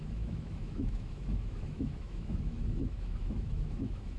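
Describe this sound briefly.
Heavy rain pelting a car, heard from inside the cabin as a steady low rumble and wash.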